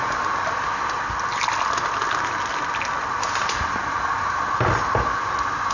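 Soft, steady hiss of rice and vegetables cooking in a pot on the stove, with light clicks and a louder knock about five seconds in.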